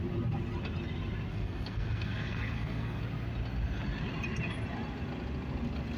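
A bus driving along a road, heard from inside the cabin: a steady engine hum under an even rush of road noise.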